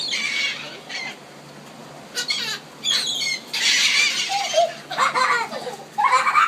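Gulls beating their wings close by and squawking as they swoop in to snatch food from an outstretched hand, with a child's squealing laughter in the second half.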